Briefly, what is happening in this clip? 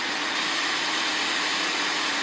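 JBC hot-air rework station blowing at 50% airflow onto a phone's charging connector to melt its solder for removal: a continuous, even hiss of air with a faint steady hum.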